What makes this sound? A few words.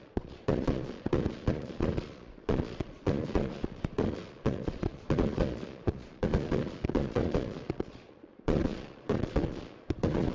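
fireworks cake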